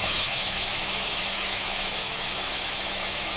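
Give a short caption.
Spiced elephant-foot yam cakes (dhoka) shallow-frying in hot oil in a kadai: a steady sizzle. The sizzle swells briefly several times as more cakes are slid into the oil.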